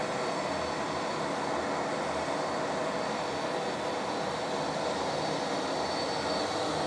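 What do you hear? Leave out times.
Record Power DS300 12-inch disc sander and the shop vacuum extracting from it, both running with a steady whir and hum.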